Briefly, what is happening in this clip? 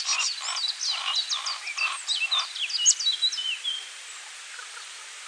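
Songbirds chirping and singing, many short high notes and trills overlapping.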